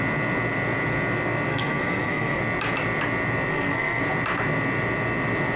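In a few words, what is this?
screwdriver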